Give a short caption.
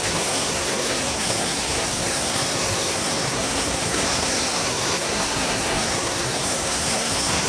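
Fast-flowing monsoon stream rushing and splashing over rocks in a small cascade: a loud, steady rush of water.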